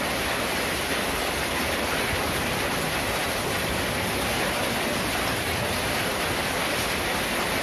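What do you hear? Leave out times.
Steady rain falling on a corrugated tin roof, an even hiss with no separate drips or knocks standing out.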